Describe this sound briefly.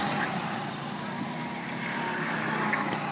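Go-kart engines running as several karts lap the track. Their whine swells as karts come near and fades as they move off.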